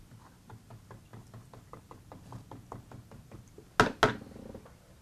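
Oil-paint brush being rinsed, worked against a rinse container in a quick run of light ticks about five a second, then two sharp knocks close together about three and a half seconds in as the brush is rapped against the container.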